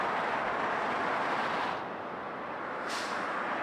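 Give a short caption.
Freeway traffic: a steady road noise of passing vehicles that swells and falls in waves as cars go by, several swells dropping off suddenly.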